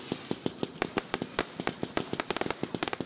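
Fireworks firing in quick succession: an even run of sharp pops, about eight a second, turning into denser, brighter crackling about a second in.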